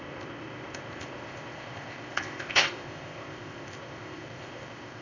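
Light clicks of metal tweezers on a smartphone's internal parts, then a short metallic clatter about halfway through, over a steady low hum.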